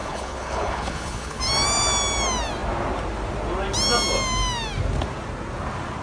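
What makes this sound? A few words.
cat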